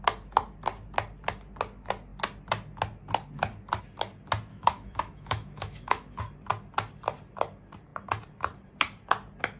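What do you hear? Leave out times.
Silicone pop-it fidget toys being popped bubble by bubble with a fingertip.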